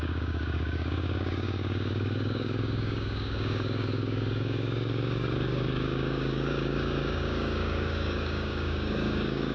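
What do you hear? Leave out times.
Motorcycle engine running under load on a gravel road, heard from the rider's seat.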